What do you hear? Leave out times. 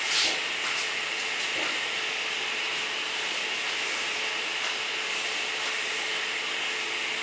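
Steady hiss with a faint hum, and now and then the soft scrub of a paintbrush working acrylic paint on canvas.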